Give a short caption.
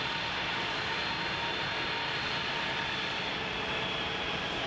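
Airliner engines running close by: a loud, even rush that holds steady throughout.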